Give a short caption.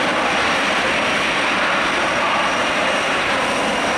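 Boeing 757-200 jet airliner rolling out after landing on a wet runway.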